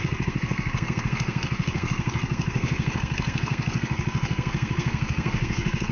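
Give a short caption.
Two-wheel hand tractor with metal cage wheels puddling a flooded rice paddy: its small engine runs steadily under load and grows louder as it comes closer.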